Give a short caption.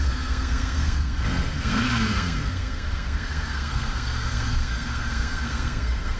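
Suzuki V-Strom 650's V-twin engine running under a continuous low rumble as the motorcycle rides through a road tunnel inside a cave.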